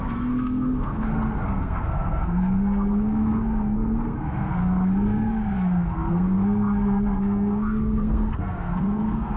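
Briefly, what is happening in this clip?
Infiniti G35's V6 engine, heard from inside the cabin, revving up and falling back again and again as the car drifts, with tires squealing.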